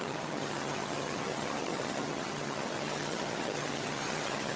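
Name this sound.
river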